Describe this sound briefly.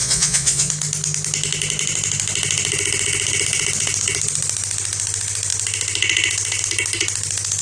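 Engraving handpiece hammering very rapidly and evenly with a steady hum as its graver cuts the 18ct gold ring band.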